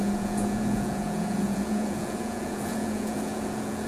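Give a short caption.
Trolleybus on the move, heard inside the cabin: a steady electric hum made of several steady tones over road noise, with a few knocks.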